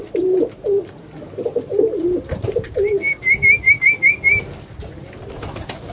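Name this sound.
pigeon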